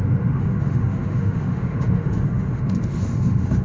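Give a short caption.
Car driving along a road.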